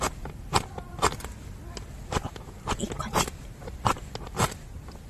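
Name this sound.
ferro rod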